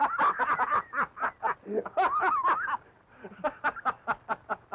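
A man laughing loudly in quick bursts, dying down to softer chuckles about three seconds in.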